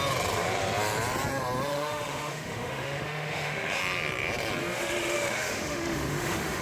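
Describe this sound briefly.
Several vintage motocross motorcycles racing, their engines revving up and down over and over, overlapping one another.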